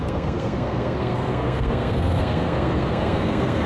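Steady, low rushing noise of open-air street ambience, with no distinct engine, voice or impact standing out.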